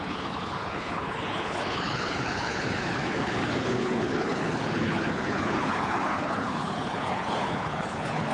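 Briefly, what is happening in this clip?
Steady road vehicle noise, a continuous hum and rush that rises and falls slowly without breaks.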